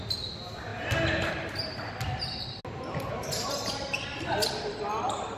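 Basketball game sounds echoing in a gym: a ball bouncing on the hardwood, short high sneaker squeaks again and again, and the voices and shouts of players and spectators.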